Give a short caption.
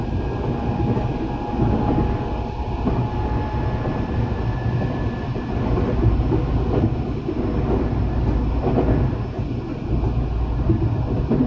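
Eidan 8000 series electric train running: a traction-motor whine rises slowly in pitch as the train picks up speed.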